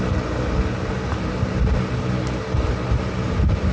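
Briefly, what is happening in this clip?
Steady motor hum, like a running fan.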